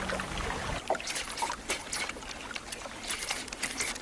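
A low steady hum that cuts off abruptly about a second in, then light water lapping at the shoreline with irregular small splashes and ticks.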